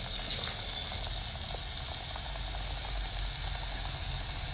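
Gram-flour-battered cauliflower pieces deep-frying in hot oil: a steady high sizzling hiss with a few faint pops.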